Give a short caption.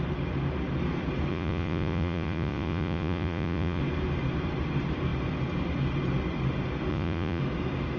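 A Goodman gas furnace's draft inducer motor running steadily with a low hum during the pre-purge, while the hot surface igniter heats up before the gas valve opens.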